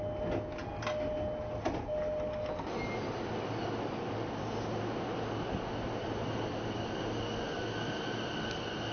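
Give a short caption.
JR East E233 series electric train pulling away along a station platform: its electric motor whine rises in pitch as it gathers speed, over steady wheel and rail noise. Before that there is a short squeal and a few sharp clicks.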